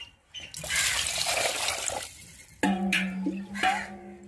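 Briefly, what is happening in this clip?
Small fish being scrubbed by hand with coarse rock salt in an aluminium pot.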